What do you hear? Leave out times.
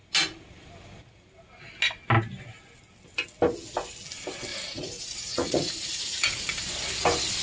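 Butter beginning to sizzle on a hot ridged grill pan.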